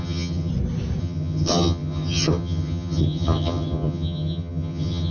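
A chef's knife and a wooden ruler knocking against a countertop as they are handled: one sharp clack a little under one and a half seconds in and two lighter knocks after it. Faint scraping follows as the knife is lined up along the ruler on the pastry.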